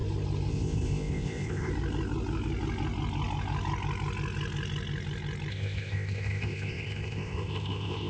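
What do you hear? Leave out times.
Dodge Challenger's engine revved hard in repeated rising-and-falling bursts as its rear tyres spin.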